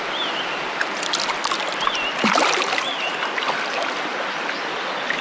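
River water lapping and splashing close around the camera as a chub is let go by hand in the shallows, with clicks and one sharp splash about two and a half seconds in.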